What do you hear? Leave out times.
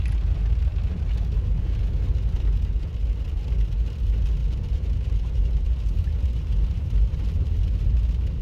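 Steady low rumble of a car's cabin while driving on a dirt road, tyre and road noise heard from inside.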